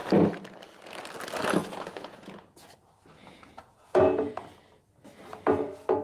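Plastic bag crinkling as a chip-extraction hood is unwrapped, then three sharp knocks, each ringing briefly, as the hard plastic hood is handled against the planer's metal table.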